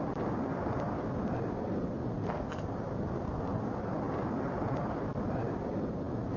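Loud, steady rushing noise of a fire tornado's swirling wind and flames, with a few faint ticks. It starts and cuts off abruptly.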